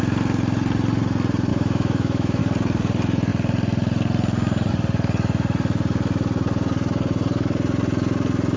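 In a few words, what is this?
motorcycle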